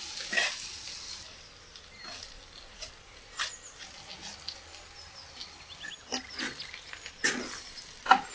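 Fish and potato filling sizzling faintly in a clay pot over a wood fire as crumbled potato is dropped in and worked with the hands, with scattered soft taps and clicks. The hiss swells again near the end.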